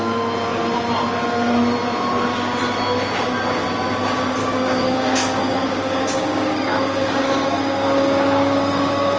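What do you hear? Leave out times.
Interior sound of a Z 6300 electric multiple unit under way: a whine in several tones rising slowly and steadily in pitch as the train gathers speed, over the steady rumble of the running car, with sharp clicks now and then.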